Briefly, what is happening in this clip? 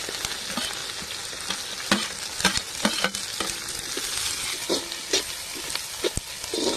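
Chopped onions hitting hot oil in an iron kadai and frying with a steady sizzling hiss, along with curry leaves and green chillies. A metal slotted ladle scrapes and knocks against the pan as they are stirred.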